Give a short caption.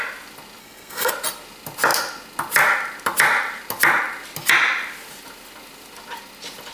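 Chef's knife chopping firm vegetables (sweet potato and acorn squash) on a wooden cutting board: about eight sharp chops.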